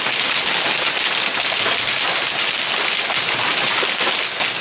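Hail and rain pelting down in a hailstorm: a steady, dense clatter of many small hailstone impacts over the hiss of rain.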